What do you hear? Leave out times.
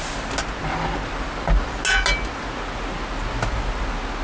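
Light clinks and taps of kitchenware, a few at a time.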